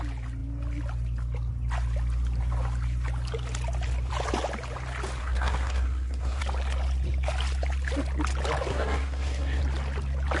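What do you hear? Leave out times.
Hands splashing and rustling in shallow muddy water among rice-field grass.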